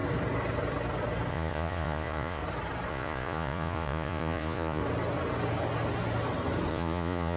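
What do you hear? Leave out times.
Bell 412 EP helicopter hovering low on its landing approach: a steady, loud beat from its four-blade main rotor and the whine of its twin-turboshaft engines.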